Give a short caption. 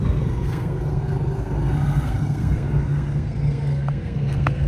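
A heavy truck's engine running steadily with a low, even hum.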